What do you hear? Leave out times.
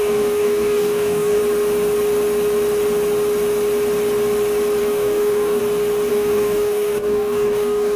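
Spindle sander running with a small sanding spindle sanding wood: a steady hum at one unchanging pitch, with a light sanding hiss underneath.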